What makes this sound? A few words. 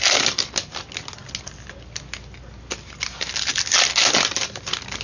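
card pack wrapper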